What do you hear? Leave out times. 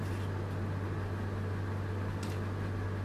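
A steady low mechanical hum, with a few faint light clicks over it.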